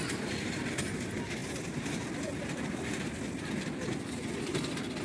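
Children's mini amusement train rolling round its circular steel track: a steady low rumble of its wheels on the rails, heard from aboard.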